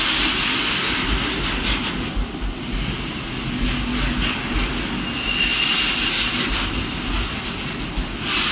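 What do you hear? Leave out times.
Goods train of petroleum tank wagons rolling past close by: a steady rumble and rushing of steel wheels on the rails.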